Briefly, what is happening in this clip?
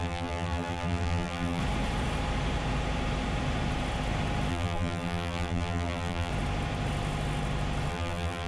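Piper PA-28 light aircraft's piston engine and propeller droning steadily on final approach, heard inside the cockpit.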